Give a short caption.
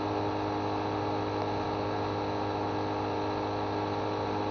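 Motorcycle engine running steadily at cruising speed on the open road, its pitch holding constant throughout, with road noise.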